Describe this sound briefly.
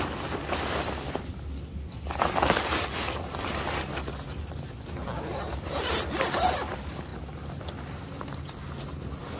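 Irregular rustling and scraping in uneven bursts, with scattered small clicks: the handling noise of gear or clothing being moved about.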